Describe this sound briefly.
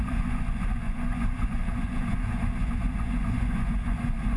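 Flex-wing microlight trike's engine and rear pusher propeller running steadily at cruise in flight, mixed with a heavy low rush of wind.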